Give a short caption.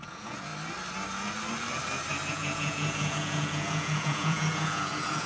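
Märklin model train running on the layout: a steady clatter of wheels on track with a low hum.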